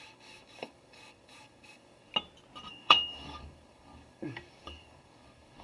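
Metal parts clinking and knocking as a hydraulic cylinder and tools are handled on a workbench: a quick run of short rustling strokes at first, then a handful of separate knocks, the loudest a sharp clink with a brief ring about three seconds in.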